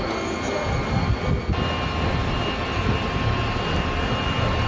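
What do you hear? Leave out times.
Steady shipboard noise on a Navy vessel's deck, a low machinery rumble with wind, under indistinct voices.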